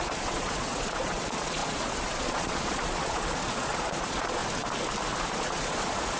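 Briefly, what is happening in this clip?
Steady rain on window glass: a dense, even patter of drops with many small sharp ticks.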